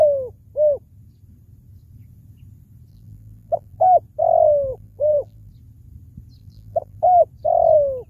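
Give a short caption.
Spotted dove cooing, a decoy bird calling to draw in wild doves.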